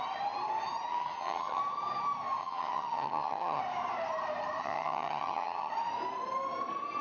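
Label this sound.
siren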